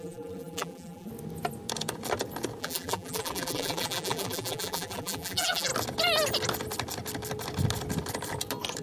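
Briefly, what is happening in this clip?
Ratchet wrench clicking in quick runs while bolts on a truck's brake master cylinder are turned, mixed with light metal tool clatter.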